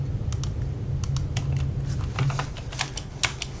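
Computer keyboard keys tapped in a scattered, irregular run of faint clicks, as a short command is typed in, over a low steady hum.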